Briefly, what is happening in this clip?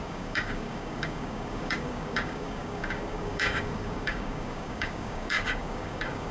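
Irregular sharp ticks, about thirty at uneven spacing and varying strength, from an ultrasonic probe tip pressed onto a metal box during ultrasonic oscillation, over a steady faint hiss.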